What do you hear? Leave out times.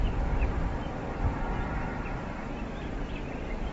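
Outdoor ambience of faint, scattered small bird chirps over a low, uneven rumble of wind on the microphone.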